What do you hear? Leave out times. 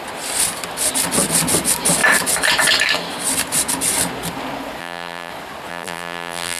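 A twisted metal rod worked back and forth inside the clogged tubes of a Golf 3 heater core, scraping out the deposits in quick rasping strokes.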